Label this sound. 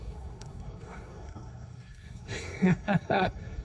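voice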